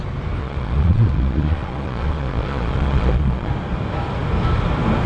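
Steady low rumble of outdoor background noise, with a short click right at the start.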